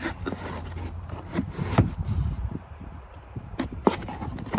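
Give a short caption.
Cardboard shipping box being opened and handled by hand: flaps scraping and rustling.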